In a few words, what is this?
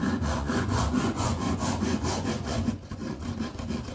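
hand saw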